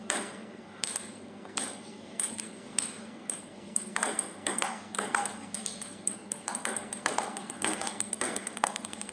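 Table tennis rally: the ball clicking off the paddles and the table, about two hits a second at first, then a quicker run of ticks in the last few seconds.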